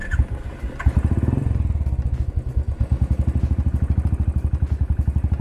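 Royal Enfield Thunderbird 350's single-cylinder engine idling with an even, steady thump, getting louder about a second in.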